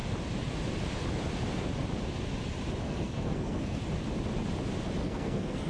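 Wind buffeting the microphone over the steady wash of sea waves breaking and foaming over shoreline rocks.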